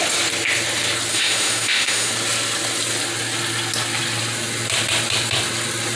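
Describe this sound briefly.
Macaroni and cheese being spooned from a bowl into a foil baking pan: scattered sharp clinks and scrapes of a utensil against the bowl and pan, over a steady low hum.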